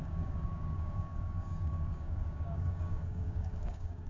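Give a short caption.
Boeing 737-800's CFM56 engines in reverse thrust during the landing rollout, heard inside the cabin.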